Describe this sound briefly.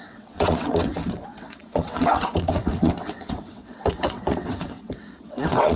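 Feral dog barking in several short bursts, among knocks of a metal catch pole.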